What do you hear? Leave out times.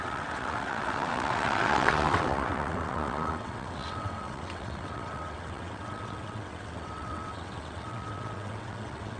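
SD40-2 diesel-electric locomotive's engine running with a steady low rumble, with two sharp clicks.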